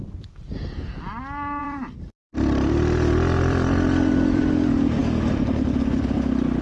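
A short animal call over field noise. Then, after a cut, a small motorcycle's engine running steadily, loud and close, with small changes in pitch as it rides across the pasture.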